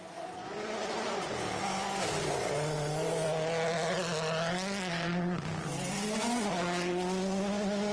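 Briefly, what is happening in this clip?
Rally cars' turbocharged four-cylinder engines at full throttle on gravel, the engine note climbing and dropping back with each gear change over a hiss of tyres and thrown gravel.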